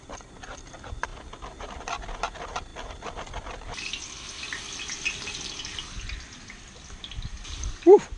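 A wire whisk clicking and tapping against a plastic tub as dry batter flour is mixed, then, from about three and a half seconds in, the steady high sizzle of fries deep-frying in hot oil in a cast-iron pan. Near the end a brief loud pitched sound stands out over the sizzle.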